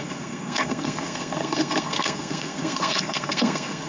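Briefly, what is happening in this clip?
Light, scattered clicks and rustles of hands handling thin gauge wiring, connectors and a plastic gauge pod.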